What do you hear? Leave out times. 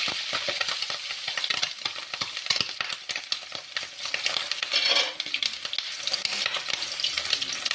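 Pork belly frying in hot oil in a wok.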